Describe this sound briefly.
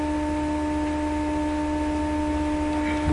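Steady electrical hum with a pitched buzz and its overtones over a low rumble.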